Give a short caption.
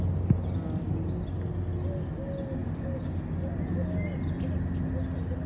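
Birds singing, with short repeated cooing calls and high chirps from small birds. Beneath them runs a faint, steady low drone from a diesel train approaching in the distance.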